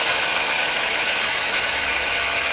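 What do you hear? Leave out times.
A 1979 Tomos Bullet A3 moped's single-cylinder two-stroke engine running loud under way.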